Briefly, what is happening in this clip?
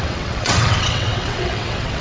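Badminton doubles rally.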